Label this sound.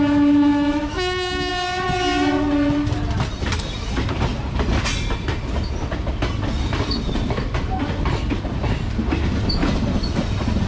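train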